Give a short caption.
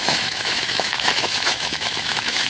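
Bubble wrap crinkling and crackling as it is handled and unwrapped by hand, with many small sharp crackles.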